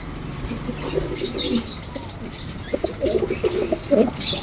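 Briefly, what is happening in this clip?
A flock of domestic pigeons cooing softly on and off.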